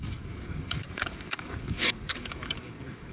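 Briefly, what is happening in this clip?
A 12-gauge semi-automatic shotgun.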